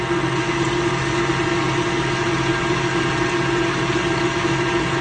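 KitchenAid stand mixer running on high with its wire whisk, beating instant vanilla pudding mix into milk in the steel bowl: a steady, even motor hum.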